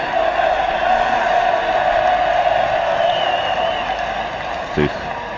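Stadium crowd chanting, a steady massed sound from the stands, with a brief high wavering whistle a little after three seconds in and a short thump about five seconds in.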